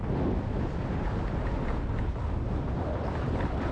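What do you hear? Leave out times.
Wind rushing over an action camera's microphone as a skier goes fast downhill, with skis hissing and scraping on snow.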